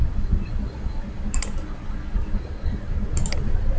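Computer mouse clicking: two quick clicks, each a close double tick, about one and a half seconds in and again near the end, over a faint low background rumble.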